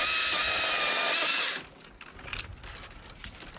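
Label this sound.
chainsaw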